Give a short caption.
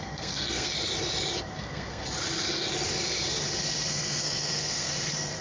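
A few light clicks and knocks.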